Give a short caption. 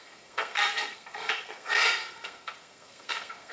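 Demag P hoist's steel rope guide band and its riveted cast-iron wedges being pried and worked off the grooved wire rope drum: metal clinking, rattling and scraping in four bunches of sharp knocks.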